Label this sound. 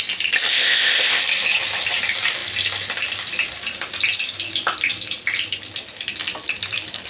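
frying food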